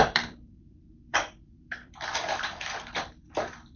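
Close-up eating sounds: crisp bites and crunchy chewing of green seedless grapes, an irregular run of sharp clicks and crackly crunches, with the two loudest snaps just after the start and a longer crunching stretch in the middle.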